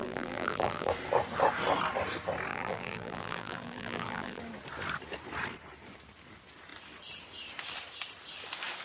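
Gorillas calling: a fast run of rough calls in the first two seconds, then quieter, with scattered clicks and rustles near the end.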